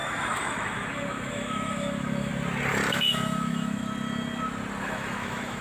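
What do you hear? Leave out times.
Street traffic: cars and motorcycles passing close by one after another over a steady engine rumble.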